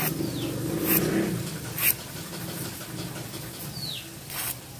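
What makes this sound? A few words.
rooster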